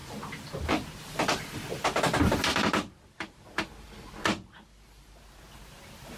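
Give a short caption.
Irregular small knocks and clicks from someone moving about and handling things inside a boat's cabin.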